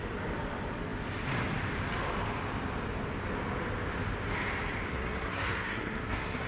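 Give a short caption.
Ice hockey rink ambience: a steady rush of noise with occasional short scrapes and knocks from skates and sticks in play at the far end of the ice.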